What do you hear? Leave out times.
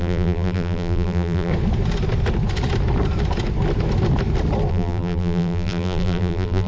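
Wind rushing over the microphone of a cyclocross bike rider's camera, with clicks and rattles from the bike being ridden over rough ground.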